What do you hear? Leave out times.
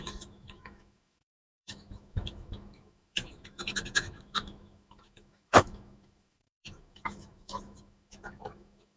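Eating by hand at close range: irregular wet clicks, smacks and chewing as fingers work rice and curry and food goes into the mouth.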